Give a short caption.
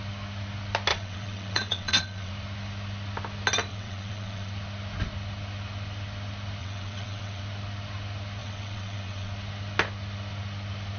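A steady low hum.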